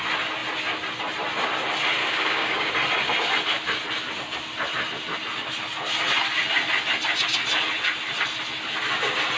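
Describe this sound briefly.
Blow dryer running steadily.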